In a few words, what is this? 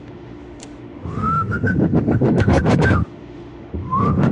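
whistle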